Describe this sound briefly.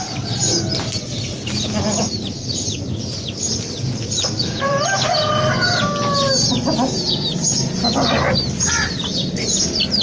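Aseel chicks peeping constantly in quick, high, falling notes, with adult hens clucking now and then among them.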